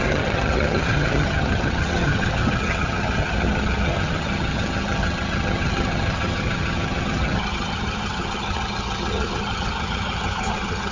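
A motor vehicle engine idling steadily, with a heavy low rumble that drops away suddenly about seven and a half seconds in.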